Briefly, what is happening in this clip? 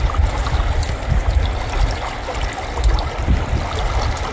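Water running steadily in a small irrigation channel, with occasional splashing as a plastic bowl of green grapes is dipped and rinsed in the current.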